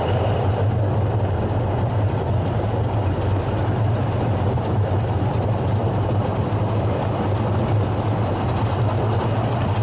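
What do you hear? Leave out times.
A 12¼-inch gauge steam train running, heard from its open wagons: a steady, loud rumble of the wheels and carriages on the track.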